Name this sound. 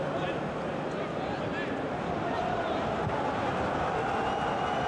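football match ambience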